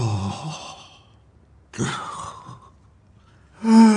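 A man's sighs: one falling sigh at the start, a breathier sound about two seconds in, and a louder falling sigh or groan near the end.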